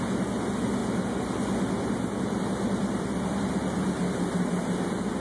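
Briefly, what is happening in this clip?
Pilot boat's engines running steadily with a low hum, over a continuous wash of water rushing along the hull.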